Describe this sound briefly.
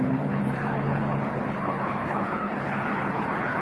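Street traffic noise from passing vehicles.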